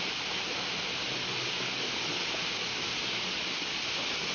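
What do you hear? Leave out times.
Chunks of beef deep-frying in a large wok of hot oil with fried onions.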